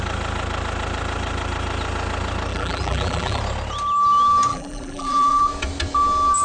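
Steady low tractor engine hum, then three evenly spaced reversing beeps starting about three and a half seconds in, with a few light clicks between them: the reverse warning of a tractor backing up.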